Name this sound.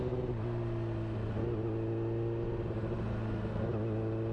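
motorcycle engine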